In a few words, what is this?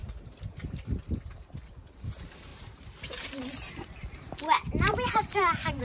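water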